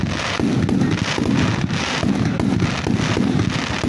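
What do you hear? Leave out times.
Fireworks display: aerial shells bursting one after another in quick succession, a near-continuous run of bangs.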